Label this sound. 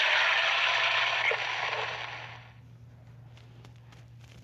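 frying pan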